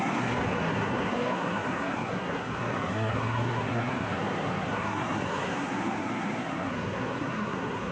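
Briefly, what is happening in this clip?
Road traffic.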